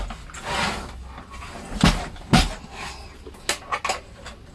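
Plastic case of a Commodore Amiga A600 being handled and turned over on a desk: a short scrape, then two sharp knocks about half a second apart, followed by a few light clicks.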